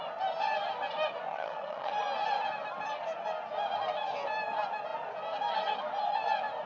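A flock of swans calling: many overlapping calls make a dense, continuous chorus with no gaps.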